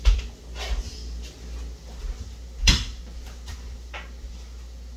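Low steady rumble with a few scattered clicks and knocks, the loudest about three seconds in.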